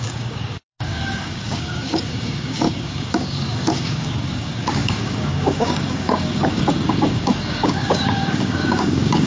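Metal spoon clicking and scraping against a ceramic bowl while stirring coarse salt and ground pepper together: a run of sharp separate clicks that come thicker in the second half.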